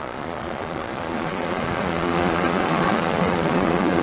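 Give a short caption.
Pesa Gamma diesel locomotive moving slowly past close by.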